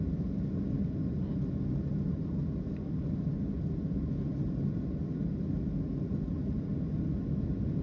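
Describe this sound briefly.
Cabin noise of a Boeing 737-700 climbing after takeoff, heard from a window seat over the wing: a steady low rumble from its CFM56-7B engines, with a faint steady whine above it.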